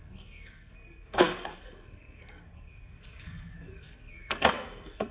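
Homemade PVC-pipe rat traps being set off by hand: a rubber-band-loaded trap door snaps shut with a sharp clack about one and a half seconds in. A second trap door snaps shut about four and a half seconds in, followed by a lighter click.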